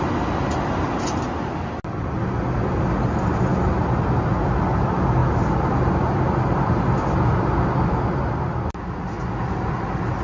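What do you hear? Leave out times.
Steady cabin noise of an Airbus A380: a constant rush of engines and airflow with a low hum underneath.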